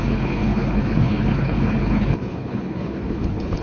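Steady low mechanical hum of background machinery with a faint high whine, which drops off abruptly about two-thirds of the way through to a quieter hum. A few faint light ticks near the end.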